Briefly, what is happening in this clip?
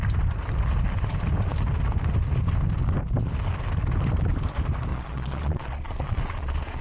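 Mountain bike riding down a dirt trail: wind buffeting the camera microphone, with tyre noise and frequent clicks and rattles from the bike over rough ground.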